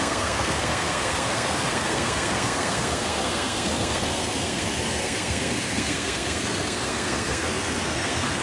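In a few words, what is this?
waterfall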